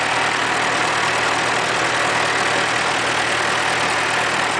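1943 M5 military generator's four-cylinder water-cooled Hercules ZXB engine running steadily at its governed 1200 rpm, turning a Hobart generator head that is powering plugged-in lamps.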